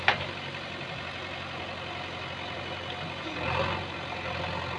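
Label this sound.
backhoe loader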